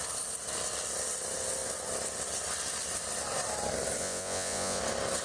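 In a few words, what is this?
brush cutter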